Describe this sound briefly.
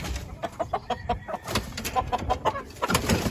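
Gamefowl chickens clucking in a pen, with repeated short knocks and rustling.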